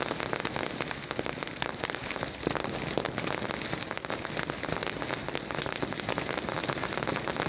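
Strings of firecrackers going off in a dense, rapid crackle that sounds like heavy rain, with a few louder pops among them.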